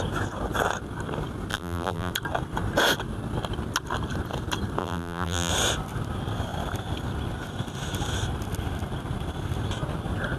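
Close-up chewing of crunchy young green mango: irregular crisp crunches and crackles over a steady low rumble.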